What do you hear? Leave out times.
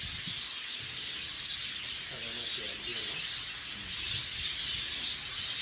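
Many budgerigars chattering together, a steady high twittering and chirping without pause.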